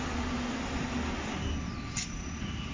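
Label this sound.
industrial machinery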